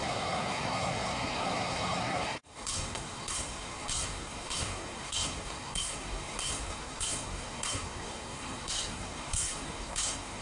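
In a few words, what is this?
hammer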